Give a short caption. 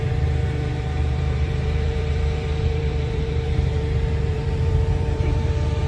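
Idling vehicle engines giving a steady low drone, with several constant humming tones over a fluctuating low rumble.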